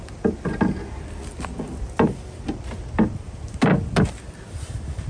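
A wooden plank being fitted across a car boot, knocking against the car's trim in a handful of irregular knocks, the loudest about four seconds in. Wind rumbles on the microphone underneath.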